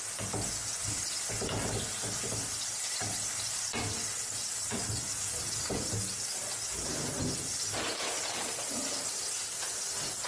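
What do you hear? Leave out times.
A tomato sauté sizzling steadily in a pan, with scattered knocks of a utensil against the pan as it is stirred.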